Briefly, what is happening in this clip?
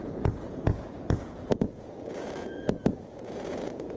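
Consumer fireworks display: aerial shells and comets going off in a run of about a dozen sharp bangs and pops at irregular spacing, with crackling between.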